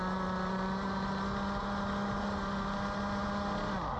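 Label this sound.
kart engine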